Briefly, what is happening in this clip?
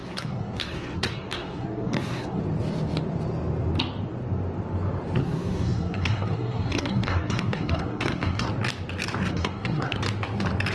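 Casino chips clicking and clacking against one another as they are picked up, sorted and stacked on a felt blackjack table.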